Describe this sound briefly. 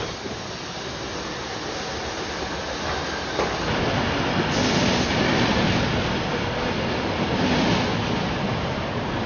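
A train moving on the station tracks.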